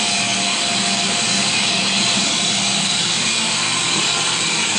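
Small remote-control toy helicopter whirring steadily, its electric motor and rotor giving an even, high whine.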